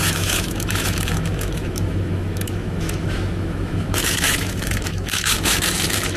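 Clear plastic packaging around a store-bought focaccia crinkling in irregular bursts as it is picked up and handled, over a steady low hum.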